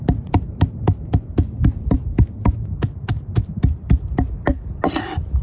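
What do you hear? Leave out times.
Large kitchen knife chopping raw pork into mince on a wooden cutting board.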